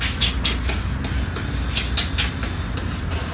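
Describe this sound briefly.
A run of light clicks and scratchy rustles, the sound of something being handled, over a steady low hum.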